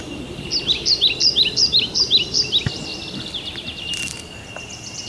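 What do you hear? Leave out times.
Wild birds calling.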